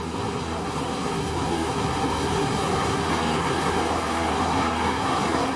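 LS XR4040 compact diesel tractor running steadily under load while brush hogging through tall grass, getting gradually louder as it comes closer.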